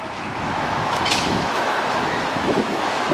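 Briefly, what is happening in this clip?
City street traffic noise heard in several short cuts.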